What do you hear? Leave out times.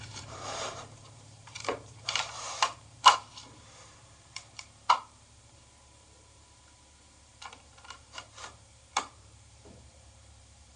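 Irregular clicks, taps and knocks of hard plastic as cats paw at a Trixie Dog Activity puzzle toy, moving its blue plastic cones and clear treat tower. The clicks come in clusters.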